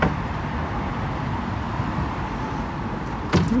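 Steady background hiss of room tone, with one faint click shortly after the start.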